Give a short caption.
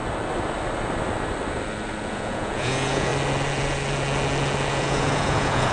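Rushing wind over an RC plane's on-board camera, mixed with the steady drone of its motor and propeller.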